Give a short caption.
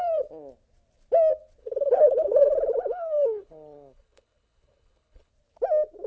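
A string of animal sounds.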